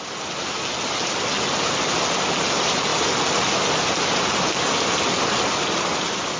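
Steady rushing of the Pamba river in flood, muddy water churning through rapids. It fades in over the first second and fades out near the end.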